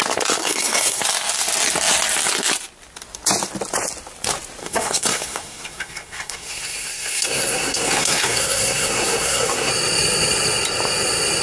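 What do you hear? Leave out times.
Water pouring from a plastic bottle into a pot of bean sprouts and fish, splashing onto the ingredients.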